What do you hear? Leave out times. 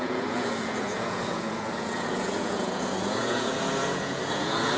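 Racing karts' two-stroke engines, among them a Rotax MiniMax, heard at a distance as they lap the track, several engine notes rising and falling as the karts accelerate out of corners and back off into them.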